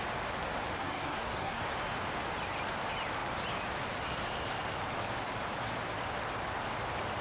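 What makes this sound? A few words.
rain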